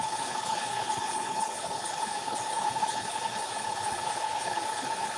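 A 5-inch gauge live-steam locomotive running: a steady hiss of steam with a steady high tone over it.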